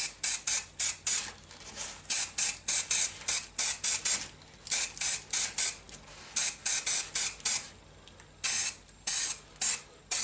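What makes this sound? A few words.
spray can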